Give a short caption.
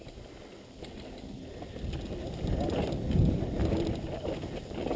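Mountain bike riding down a dirt trail, heard from a camera carried on the bike or rider: wind rumbling on the microphone in swells, with tyres on dirt and scattered sharp clunks and rattles of the bike over bumps and roots.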